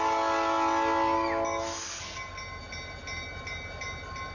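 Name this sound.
locomotive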